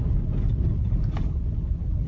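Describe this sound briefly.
A vehicle driving slowly on a gravel road, heard from inside the cab: a steady low rumble of engine and tyres on gravel, with a couple of faint clicks.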